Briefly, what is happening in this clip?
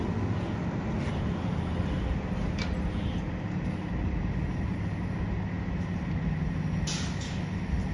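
City bus engine running as a bus drives by, a steady low drone.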